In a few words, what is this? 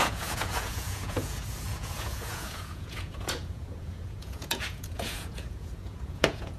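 cloth and tape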